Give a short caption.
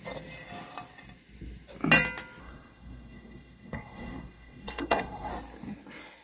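Dishes and pots clinking and knocking against each other in scattered handling sounds.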